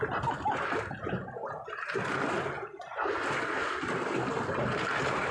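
Wind and sea-water noise aboard a small boat on open water, a steady rushing hiss that dips briefly about two and a half seconds in.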